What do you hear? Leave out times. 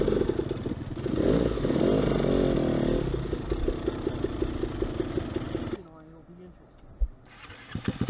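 Dirt bike engine running close at low speed, with several short revs that rise and fall in pitch.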